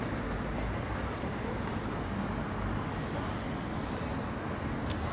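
Steady street traffic noise: an even rush of passing cars, with a few faint clicks.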